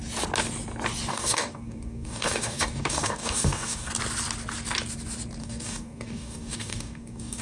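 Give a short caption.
Paper pages and inserts of a handmade junk journal rustling and crinkling as they are turned and handled, in a string of separate rustles with a few sharp paper snaps.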